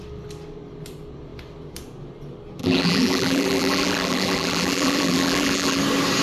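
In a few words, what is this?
hand dryer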